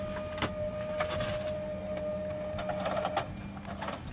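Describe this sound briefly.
Airliner cabin at the gate: a steady low hum.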